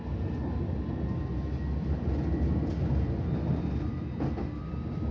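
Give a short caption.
London Underground S7 Stock train running at speed, heard from inside the carriage.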